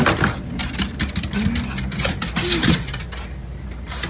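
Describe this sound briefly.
Rustling and crinkling of paper and plastic bags, with scattered light clicks and knocks, as things are moved about in a pile of clutter.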